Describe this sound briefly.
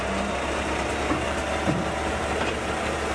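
Hook-lift truck's diesel engine running steadily under load while its hydraulic arm tips a skip bin loaded with rubble, with a held hum that shifts pitch a few times.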